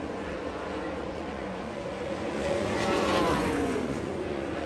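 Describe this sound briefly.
A field of 410 sprint cars racing on a dirt oval, their 410-cubic-inch methanol V8 engines at high revs.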